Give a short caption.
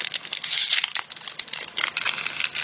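Foil trading-card booster pack being torn open by hand and its wrapper crinkled.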